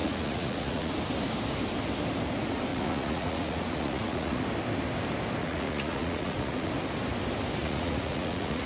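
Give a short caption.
Floodwater rushing in a turbulent torrent.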